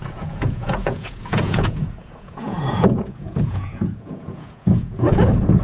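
Swift Keewaydin canoe being swung down off a portager's shoulders and set at the water's edge. Irregular knocks and scrapes on the hull, and brush rustling against it, come in bunches and are loudest in the second half.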